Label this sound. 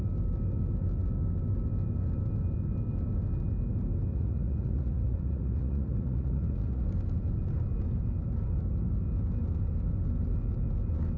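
jet engine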